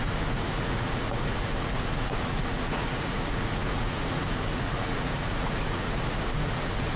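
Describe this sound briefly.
Loud, steady hiss of recording noise.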